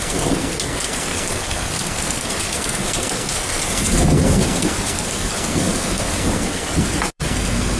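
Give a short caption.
Steady, heavy rain in a storm.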